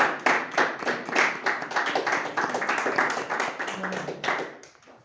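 A small group of people applauding by hand-clapping in a small room. The clapping fades out about five seconds in.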